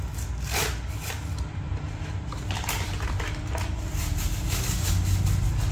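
Hot Wheels toy car's cardboard-and-plastic blister pack being picked at and torn open by hand: scattered soft rustles and small clicks over a low steady hum.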